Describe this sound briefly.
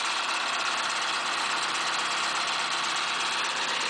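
Vermeer BC1000 brush chipper's engine running steadily, close to the machine.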